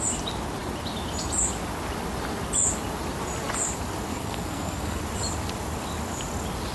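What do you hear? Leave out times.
A buzzing insect flying close by.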